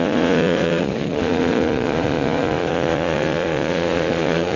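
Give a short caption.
Dirt bike engine heard from the rider's own machine, its revs climbing and dropping again and again along a dirt trail.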